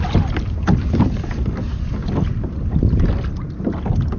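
Steady wind rumbling on the microphone on an open kayak, with a few light knocks.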